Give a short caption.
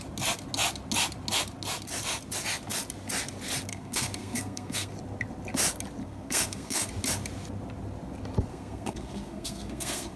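Plastic trigger spray bottle misting houseplants.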